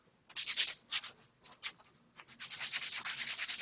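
Sandpaper rubbed by hand over a disc in quick back-and-forth strokes, roughing the surface so that paint will adhere. The strokes pause for about half a second at the start and come in short spells until about halfway, then run on steadily.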